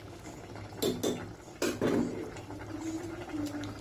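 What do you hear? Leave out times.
Vermicelli in a tomato masala sauce boiling and bubbling in a metal pot as a ladle stirs it.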